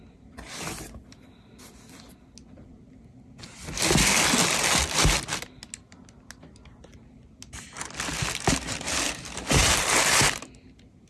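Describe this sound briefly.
Tissue paper crinkling and a cardboard shoebox rustling as a pair of safety boots is unpacked. The sound comes in bursts.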